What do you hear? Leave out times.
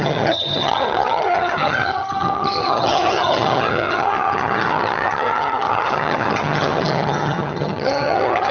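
Basketball game in a sports hall: the ball bouncing on the wooden court and voices calling out, echoing in the large room.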